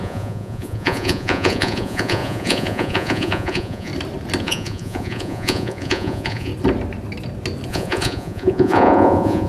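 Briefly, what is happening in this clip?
Keyless drill chuck on a lathe tailstock being twisted tight by hand around a tap shank, its ratchet giving many quick clicks.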